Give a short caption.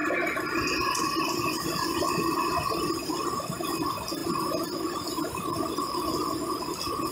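Heavy rain pouring steadily and splashing on pavement and roofs during a night storm.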